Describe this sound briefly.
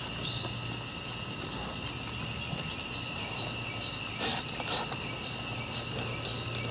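Evening insect chorus: steady high trilling at several pitches.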